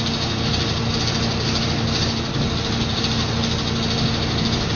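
A steady motor drone: a constant low hum with an even hiss over it, holding the same level throughout.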